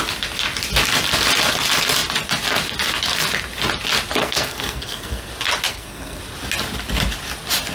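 Paper crinkling and crumpling in irregular quick bursts as a West Highland white terrier bites and tugs at torn paper documents.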